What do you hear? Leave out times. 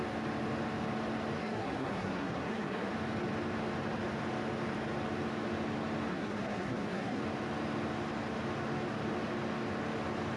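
Handheld gas-cartridge blowtorch burning steadily, a constant hiss with a low hum, its flame held on a block.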